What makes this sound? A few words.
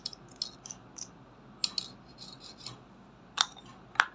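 spatula scraping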